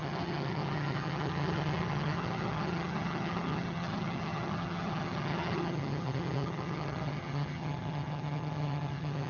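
Volvo B10M bus's mid-mounted six-cylinder diesel engine heard from inside the passenger cabin, pulling steadily through the ZF automatic gearbox. The engine note drops sharply at a gear change about five and a half seconds in, then holds steady again.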